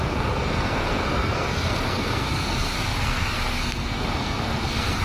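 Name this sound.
motorcycle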